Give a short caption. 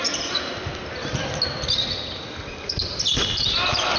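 Basketball bouncing on a hardwood court in an arena.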